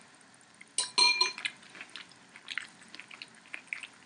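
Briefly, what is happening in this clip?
A spoon clinking against a soup bowl several times.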